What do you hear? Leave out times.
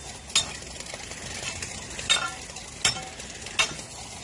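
Steel breaker bar jabbed into a wet saw-cut groove in asphalt, chipping out the notch.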